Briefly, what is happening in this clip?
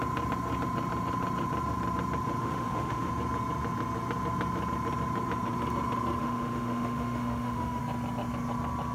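Cincinnati Series 5 mechanical press brake running steadily, its motor and flywheel turning: an even machine hum under a high, steady whine.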